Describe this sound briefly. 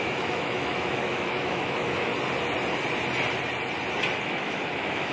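Steady mechanical din of a hot rolling mill's rolling stands and conveyors running.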